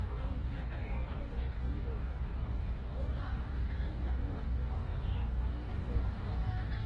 in the Park, Traffic sound, Excavator, Many elderly and foreign care workers, Binaural recordings, Sony PCM D100+ Soundman OKM II
Taichung City, Taiwan, 1 November 2017